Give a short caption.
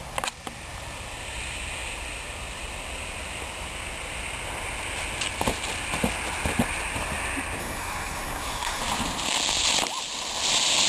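Ground firework cake going off.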